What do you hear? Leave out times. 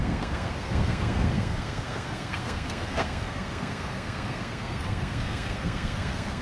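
Wind buffeting the microphone.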